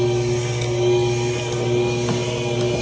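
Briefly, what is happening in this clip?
Electric juicer's motor running with a steady hum as it crushes ginger.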